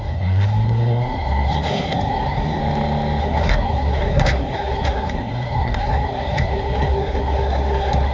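Polaris RZR side-by-side's engine heard from inside the open cab, picking up speed about half a second in and then running steadily while the machine drives a dirt trail. A couple of sharp knocks come about three and a half seconds in.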